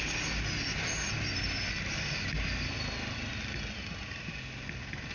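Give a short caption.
ATV engine running while riding.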